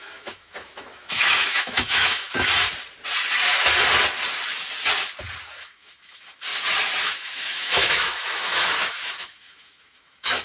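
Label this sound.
stones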